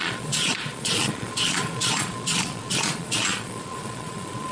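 Vegetable peeler scraping down a raw carrot in quick strokes, about two a second, eight in all, stopping about three and a half seconds in.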